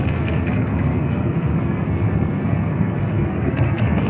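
Steady low hum and rumble of a Tobu 350 series electric train standing at a station platform.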